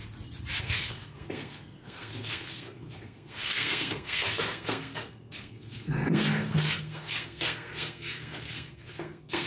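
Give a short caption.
Handling noise: irregular rubbing and scraping of hands or clothing against a handheld phone's microphone.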